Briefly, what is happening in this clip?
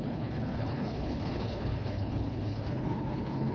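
T-72A tank driving, heard from on top of the turret.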